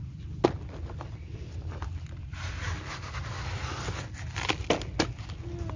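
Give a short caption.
Fibrous outer leaf sheaths being torn off a freshly cut banana pseudostem: a sharp snap.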